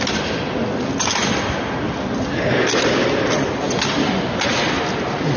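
Sharp, isolated clacks of a ceremonial rifle drill with M1 Garand rifles, about seven in all with a quick double about a second in, over a faint murmur of onlookers.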